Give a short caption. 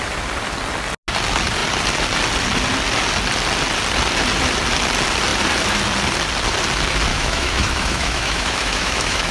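Heavy rain pouring steadily.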